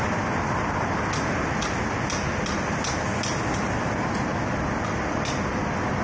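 Steady running noise of idling work trucks and street traffic, with about ten sharp clicks scattered unevenly through it.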